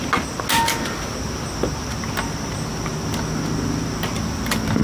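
A few sharp clicks from the opened mini cassette recorder's mechanism as its levers and switch are handled: two loud ones in the first second, then fainter ticks, over a faint steady high-pitched tone.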